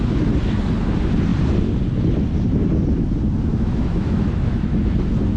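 Ocean surf breaking and washing up a sandy beach, a steady noise with a heavy low rumble from wind buffeting the microphone.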